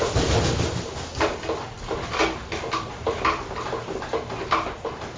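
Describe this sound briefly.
A crow hopping and pecking about on a wooden table: a busy run of light taps, knocks and scrapes of beak and claws on wood and hard plastic.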